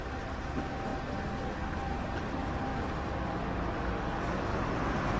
Rijeka, Pigeons Invasion - Rijeka, Pigeon Invasion